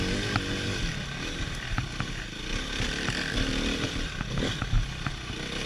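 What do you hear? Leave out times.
Dirt bike engine revving up and down as the bike is ridden along a rough trail, with occasional knocks.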